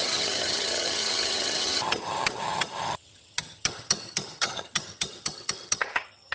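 A rotary grinder grinding down the mushroomed head of a seized hinge pin in a 1971 Chevy C10 door hinge, then a hammer striking a punch on the pin in a quick run of metallic blows, about four a second, to drive the stuck pin out. The sound cuts off suddenly near the end.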